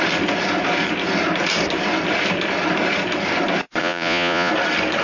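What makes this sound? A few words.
power hacksaw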